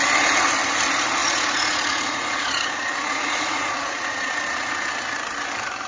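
Handheld reciprocating saw running steadily with a wavering whine while its blade cuts into the engine block, stopping near the end. The saw has a fault: it does not shut off when the trigger is let go.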